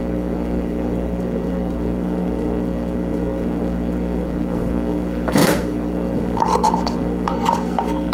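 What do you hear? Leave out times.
Steady low hum while the molasses pours without a sound.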